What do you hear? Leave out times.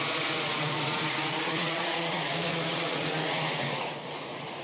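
Freefly ALTA Pro multirotor drone's propellers and motors droning steadily in flight while it flies on seven of its eight motors.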